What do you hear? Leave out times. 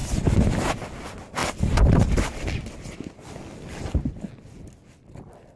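Close rustling and scraping with sharp clicks and knocks, in three bouts.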